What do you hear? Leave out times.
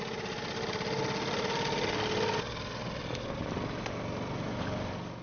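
Small outboard motor on a dinghy running steadily.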